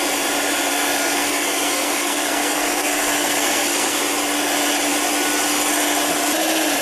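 Electric mixer's motor running steadily at one speed, beating the muffin batter, then winding down near the end.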